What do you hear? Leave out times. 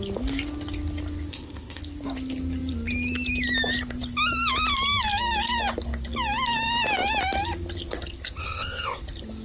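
Yorkshire terrier mother licking and chewing at her newborn puppies' birth sacs: faint wet smacking and clicking throughout.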